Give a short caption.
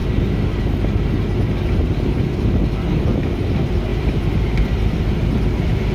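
Bus engine and road noise heard from inside the moving bus.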